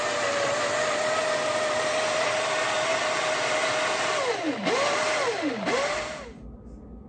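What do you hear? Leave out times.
Blender motor blending a fruit smoothie.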